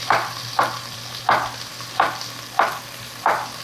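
Chef's knife slicing through fresh ginger root and hitting a wooden cutting board, six crisp chops about two-thirds of a second apart.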